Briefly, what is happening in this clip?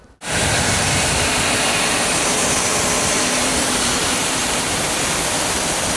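Electric-motor-driven homemade band sawmill running steadily, its blade cutting through a spruce log.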